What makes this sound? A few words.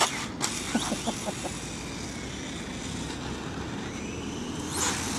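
RC motorcycle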